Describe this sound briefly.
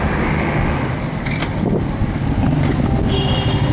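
Wind buffeting the microphone of a camera carried along a street at riding speed: a steady, rough low rumble with a hiss of road and air noise and a few faint clicks.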